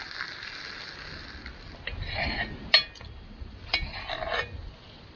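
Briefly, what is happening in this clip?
A steel knife blade clinking and scraping against a cast iron skillet as meat slices are cut and moved in the pan. It comes in short irregular bursts with sharp clicks.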